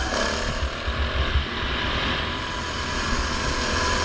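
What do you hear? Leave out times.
Racing ride-on lawn mower's engine running hard, heard from on board the mower.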